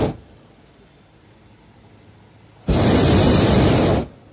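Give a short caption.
Hot air balloon's propane burner firing in repeated blasts.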